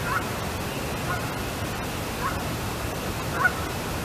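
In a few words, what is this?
goose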